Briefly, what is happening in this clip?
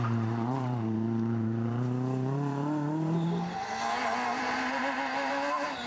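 Rally car engines passing on a tarmac stage: the first comes off the revs under braking.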